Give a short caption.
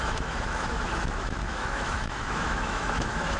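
Steady road and engine noise of a moving car, with a strong low rumble.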